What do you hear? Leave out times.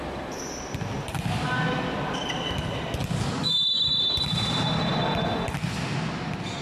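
Volleyball rally in a large echoing sports hall.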